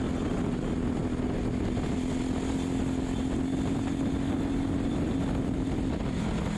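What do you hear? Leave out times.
Racing kart engine running at speed, heard from the driver's helmet.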